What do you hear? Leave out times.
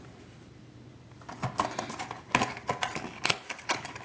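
A cardboard and plastic retail box being opened and its contents handled.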